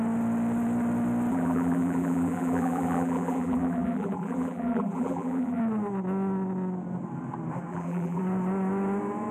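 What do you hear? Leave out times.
Engine of a race-prepared Toyota AE86, heard from inside the cabin during a lap of a circuit. It holds high revs, and the pitch drops and climbs again several times through gear changes and braking.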